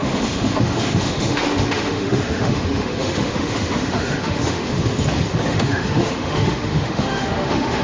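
Steady rumble and wheel clatter of a train running on the rails, heard from on board a moving train, with a few faint short squeals every couple of seconds.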